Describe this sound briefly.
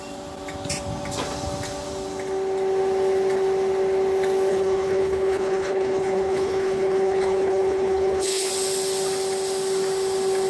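Merseyrail electric train at the station, giving a steady electric hum of constant pitch over rail noise.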